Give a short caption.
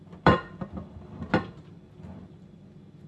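A spatula scraping and pressing semolina dough into a glass baking dish.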